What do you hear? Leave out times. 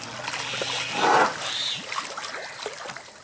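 Water sloshing and trickling as an Asian elephant bathes in a concrete pool.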